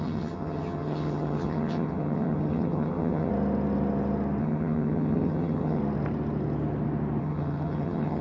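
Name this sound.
motor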